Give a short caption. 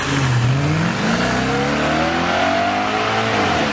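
Several performance cars' engines accelerating hard one after another, the revs climbing and dropping at each gear change, with cars passing close by.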